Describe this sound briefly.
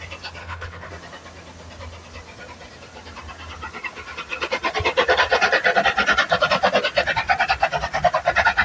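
Steam locomotive working hard as it approaches.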